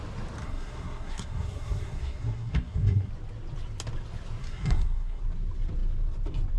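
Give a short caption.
Boat engine running steadily under way.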